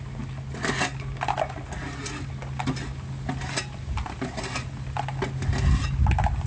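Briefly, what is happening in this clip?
Long-handled scraper scraping barnacles off a sailboat's bottom, a series of short, uneven scrapes and crunches against the hull, over a steady low hum.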